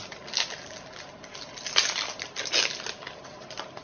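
Cellophane shrink-wrap on a sealed deck of playing cards crinkling as it is peeled off by hand, in about five short rustles, the loudest right at the start.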